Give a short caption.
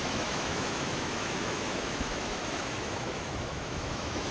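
Rushing creek water pouring over rocks, a steady loud rush.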